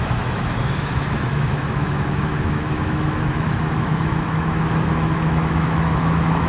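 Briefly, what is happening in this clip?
A large engine running steadily.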